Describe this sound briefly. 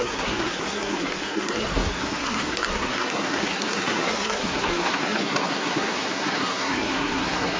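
A river rushing and splashing over rocks, a steady noise of running water.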